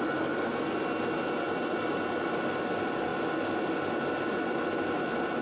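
Vevor 12 V 8 kW diesel air heater running steadily at its highest heat setting: an even whirring hum of its blower and burner with a thin high whine over it.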